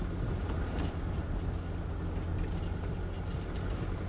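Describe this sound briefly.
Car driving on an off-road track: a steady engine drone under continuous road and tyre noise.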